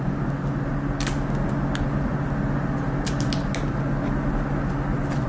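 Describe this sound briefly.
Scattered small clicks and ticks of fingernails picking at and peeling the clear plastic protective film off an iPod touch, over a steady low hum in the room.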